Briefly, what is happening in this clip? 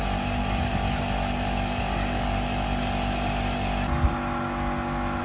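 A pilot launch's engine running steadily at a constant pitch.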